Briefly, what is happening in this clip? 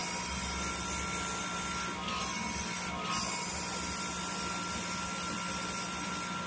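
Small CNC machine carving a rubber stamp. It gives a steady high hiss that drops out briefly again and again, over a low hum, with a whining tone that comes and goes in stretches as the machine moves.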